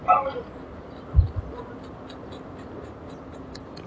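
Mostly quiet room tone, with a brief faint high squeak-like sound just after the start and two soft low bumps about one and a half seconds in.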